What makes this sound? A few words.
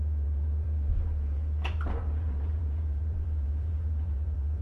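oven door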